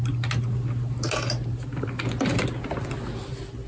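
Handling noise: a few light clicks, then two sharper taps about a second and two and a half seconds in, over a steady low hum.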